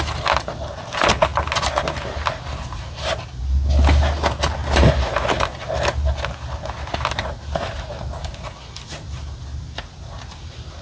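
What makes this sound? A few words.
paper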